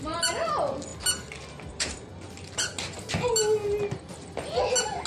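A toddler's short high squeals and cries, some gliding down in pitch, mixed with sharp knocks as a light plastic ball is kicked about on the concrete.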